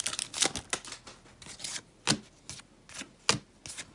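Upper Deck hockey trading cards being pulled from a torn foil pack and flicked through by hand: a brief rustle of the wrapper at the start, then a series of short, sharp card snaps spaced about half a second to a second apart.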